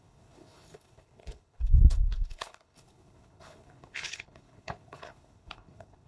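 Parchment baking paper rustling and crinkling as a baked sponge cake sheet is turned over onto a fresh sheet, with a dull thump about one and a half seconds in as the sponge is set down. Later comes a short crackly rustle and a few light paper crackles as the baking paper is handled and peeled from the sponge.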